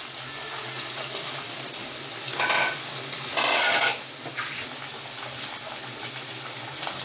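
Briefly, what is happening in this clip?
Fish pieces sizzling as they fry in hot oil in a wok.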